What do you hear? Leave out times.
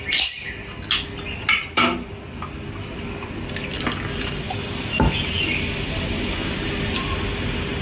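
Tableware and a soda can handled on a table during a meal eaten by hand.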